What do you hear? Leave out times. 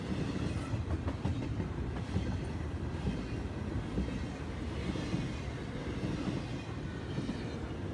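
Double-stack intermodal container cars of a freight train rolling past close by: a steady, loud rumble of steel wheels on the rails, with repeated clacks as the wheels cross the rail joints.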